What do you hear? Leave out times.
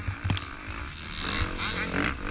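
Motocross bike engine at race speed, revs rising and falling repeatedly as the rider throttles and shifts, over a heavy rushing noise from riding.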